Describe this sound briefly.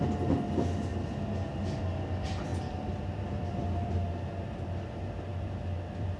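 JR West 225 series electric train heard from the driver's cab, with steady rumble and knocks from the wheels on the rails.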